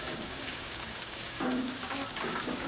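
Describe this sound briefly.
Steak-and-onion kabobs sizzling on a gas grill, a steady high hiss.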